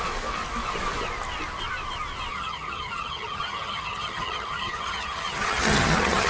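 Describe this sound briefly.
A flock of gulls calling over and over, many birds at once, over the wash of ocean surf.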